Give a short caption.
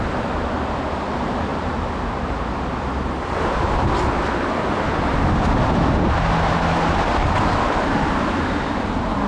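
Road traffic.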